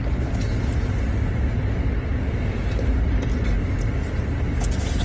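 Steady low rumble of a car running, heard from inside the cabin, with a few light clicks: one at the very start, one midway and a small cluster near the end.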